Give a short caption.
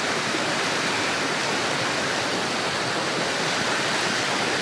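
Steady, loud rush of water cascading over rocks at a jungle waterfall.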